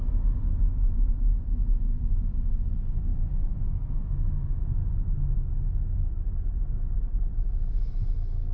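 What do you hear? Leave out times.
Steady low road and engine rumble of a car driving, heard from inside the car, with a few brief knocks.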